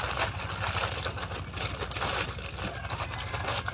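Plastic courier mailer bag being torn open and rummaged by hand: irregular crinkling and rustling of thin plastic.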